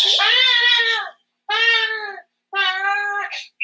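A woman's voice holding three long, high, wordless notes, each under a second or so, with short breaks between. There is no accompaniment.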